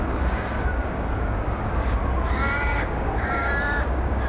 South Bank, London - Birds Crowing and Cawing
Birds and the drone of the city.
London, UK